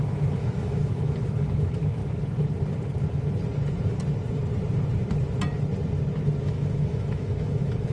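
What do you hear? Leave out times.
Shrimp, zucchini and pollock roe frying and simmering in a wok, stirred with wooden chopsticks, over a steady low hum. A few light clicks of the chopsticks on the pan.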